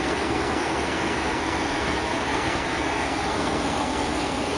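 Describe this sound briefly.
Cockpit noise of a Yak aerobatic plane in flight: the radial engine's steady drone mixed with the rush of the slipstream, holding constant throughout.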